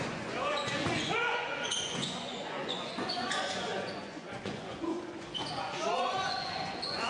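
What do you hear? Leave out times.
Game sounds of indoor basketball echoing in a large hall: the ball bouncing on the hardwood court, sneakers squeaking and players calling out.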